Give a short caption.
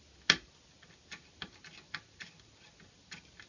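Irregular sharp clicks and ticks from a Phillips screwdriver loosening the captive screws of a desktop PC's CPU heatsink, a few of them louder snaps.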